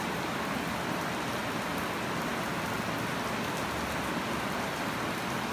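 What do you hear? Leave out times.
Heavy rain falling steadily on grass-like leaves and bare wet soil, an even, unbroken wash of drops.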